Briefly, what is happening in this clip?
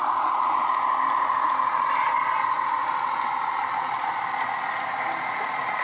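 Bachmann OO gauge Class 170 Turbostar model running past, its Loksound 5 decoder playing a recorded Class 170 diesel engine sound through small speakers.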